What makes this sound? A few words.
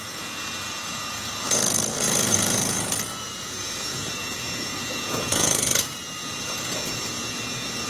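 jackhammer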